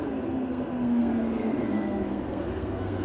Sound effects > Vehicles
04.Tram tostop hervanta28.11
A tram is nearing a tram station, slowing down in order to stop. You can hear the slowing down.
stop, field-recording